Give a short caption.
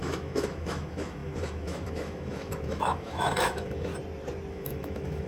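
Light clicks and rustles of crisp wafer roll sticks being picked up and tapping against each other and a ceramic dish.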